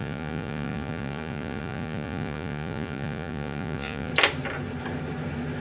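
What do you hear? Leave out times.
Steady machine hum in a small kitchen, with a few light clicks of a knife and chopsticks against a ceramic plate as grilled chicken is pushed off its skewers.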